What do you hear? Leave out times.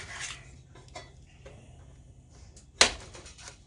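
Small clicks and rustles of hands pulling wire connectors and cables loose inside an opened DLP projector.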